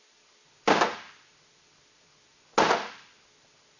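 A hammer striking a molded polyethylene rack-case lid twice, about two seconds apart. Each blow is a sharp crack that dies away within half a second. The lid takes the hits without cracking.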